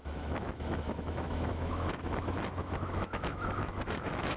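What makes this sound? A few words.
motorcycle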